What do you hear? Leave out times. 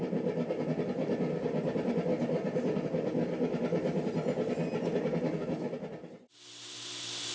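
A few hammer blows ring on the anvil on hot 5160 steel.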